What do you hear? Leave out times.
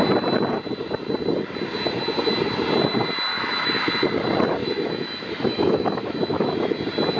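Jet engines of a Boeing 767-300 running at low power.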